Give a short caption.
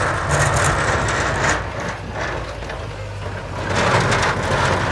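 Pickup plow truck's engine running as it plows a snowy lot, its low rumble rising and falling as it moves.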